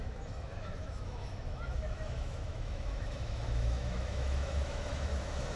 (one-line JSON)
{"title": "Vilnius, Lithuania, at Uzupis Angel sculpture", "date": "2019-10-18 18:20:00", "description": "A sculpture of an angel was placed in the central square of Užupis (\"art\" part of Vilnius). The bronze angel, has become the symbol of Užupis. Just standing at the sulpture and listening...", "latitude": "54.68", "longitude": "25.30", "altitude": "102", "timezone": "Europe/Vilnius"}